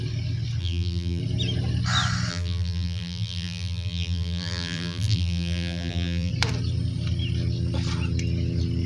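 Birds chirping now and then over a steady low hum, with a brief rustle early on and a couple of sharp clicks in the second half.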